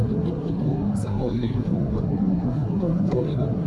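Steady, loud low drone of engine and air noise inside a jet airliner's passenger cabin.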